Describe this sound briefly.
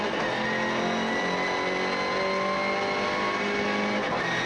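MINI Challenge race car engine heard from inside the cockpit, pulling hard with its pitch climbing slowly.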